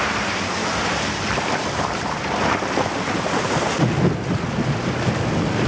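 Steady, loud rushing of a tall waterfall heard close up, mixed with wind and spray on the microphone. It starts abruptly, and a deeper buffeting rumble grows from about three and a half seconds in as the camera nears the plunge pool.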